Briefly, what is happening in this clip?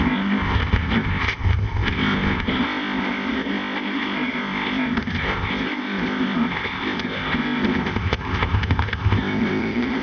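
Pit bike's small four-stroke single-cylinder engine, heard up close from the handlebars, revving hard and easing off over and over as it is raced on a dirt track.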